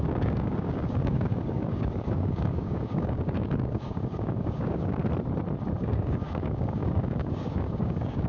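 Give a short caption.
Steady rumble of a passenger train running along the line, heard from on board, with wind buffeting the microphone.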